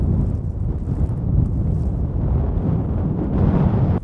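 Wind buffeting the microphone outdoors: a steady low rumble with no other clear sound.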